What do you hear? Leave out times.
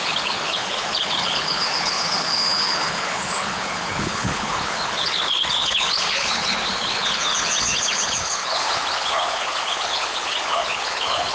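Songbirds singing in short chirped and trilled phrases, several times through, over a steady outdoor hiss with a few soft low thumps.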